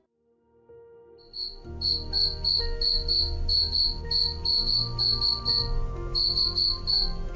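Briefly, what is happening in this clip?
Male European field crickets (Gryllus campestris) chirping.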